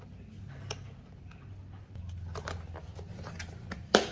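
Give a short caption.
Hard plastic clacks and knocks as a food tray is set into a self-heating hotpot's plastic bowl and the lid is pressed on.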